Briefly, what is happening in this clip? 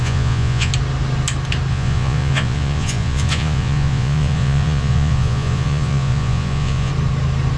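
Steady low machine hum with a few faint, short clicks, the clicks from an Allen key turning the disc brake caliper's mounting bolts.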